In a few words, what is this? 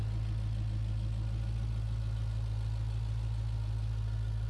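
car engine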